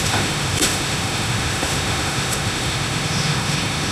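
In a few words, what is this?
rooster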